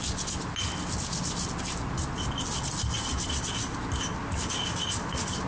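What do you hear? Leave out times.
Stone pestle (ulekan) crushing and grinding raw chilies and garlic with salt and sugar in a stone mortar (cobek): a quick run of scraping strokes of stone on stone, with an occasional sharper knock.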